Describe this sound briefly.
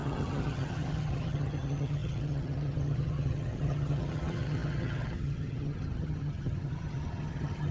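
Road traffic.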